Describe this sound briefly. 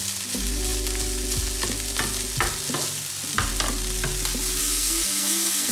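Fried rice with onion and carrot sizzling in oil in a non-stick frying pan over high heat, stirred with a metal spoon that clicks and scrapes against the pan many times.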